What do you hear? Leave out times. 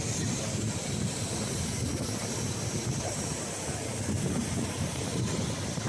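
Riverboat underway: its engine running steadily under the rush of water along the hull.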